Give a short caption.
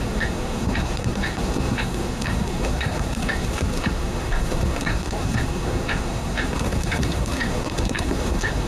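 Chinese dwarf hamster chewing a fresh green leaf: rapid, irregular tiny crunching clicks from its teeth biting through the leaf.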